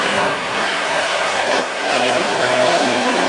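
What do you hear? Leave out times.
Diesel pickup truck engine revving hard over and over, each rev climbing and dropping back, while its tyres spin in a burnout. Police sirens wail throughout.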